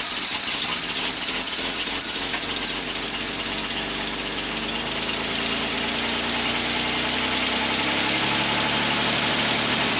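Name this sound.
truck engine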